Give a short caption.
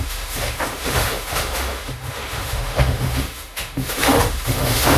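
Plastic wrapping and cardboard packaging rustling and crinkling as parts are lifted out of a box.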